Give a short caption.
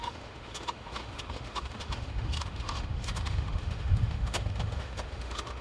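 Light metal clinks and taps as a sheet-metal air cleaner base plate and its fasteners are handled and fitted onto a mower engine.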